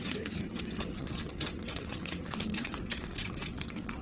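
Plastic snack bag crinkling as it is handled, a dense run of small crackles.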